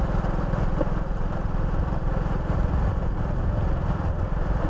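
Motorcycle engine running steadily at cruising speed, with a constant low rumble and road noise.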